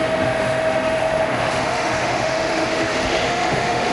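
O gauge model diesel locomotives running along the track: a steady rolling rumble with a constant high whine.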